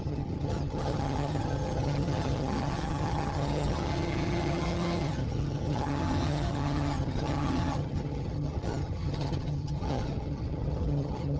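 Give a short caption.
Rally car engine heard from inside the cabin under hard acceleration. The pitch climbs, holds and drops again several times as it changes gear, over a steady heavy low rumble.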